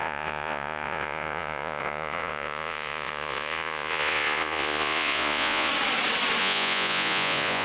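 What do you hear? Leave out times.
Singapore Airlines Airbus A330-300 airliner on final approach with gear down, its two Rolls-Royce Trent 700 turbofans giving a steady jet rumble and whine. The noise grows steadily louder as it comes in low and passes overhead.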